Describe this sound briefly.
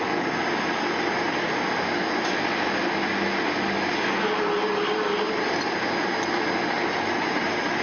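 IMC-25 high-speed hydraulic thread rolling machine running, rolling threads onto a steel bar passing between its dies: a loud, steady mechanical noise with a few faint clicks.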